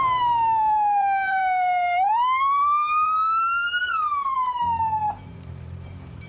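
Ambulance siren wailing in one long sweep: down in pitch, up again, then a slight drop before it cuts off sharply about three-quarters of the way through. A low steady hum follows.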